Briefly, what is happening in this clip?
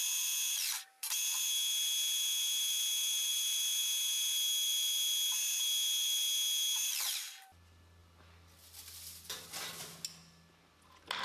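A lathe's insert cutting tool turning an aluminium bar gives a loud, high-pitched screeching whine of several tones together.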